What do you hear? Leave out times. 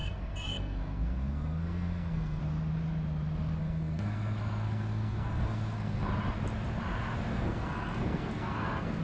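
Heavy diesel engines of earthmoving machines, an articulated dump truck and crawler dozers, running loudly and steadily, with the engine note rising and dipping as they work and drive across the site.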